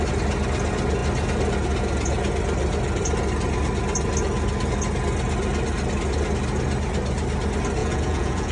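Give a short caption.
Tractor engine running steadily as the tractor drives across a field, heard from the driver's seat in the cab, with a deep, even drone. A few faint, short high ticks are scattered through it.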